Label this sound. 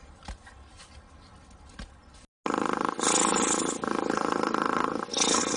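animal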